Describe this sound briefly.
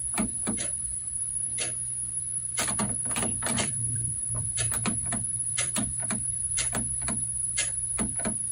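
Plastic buttons on an HP printer's control panel clicking as the setup menu is stepped through, in irregular single clicks and quick runs of several, over a steady low hum.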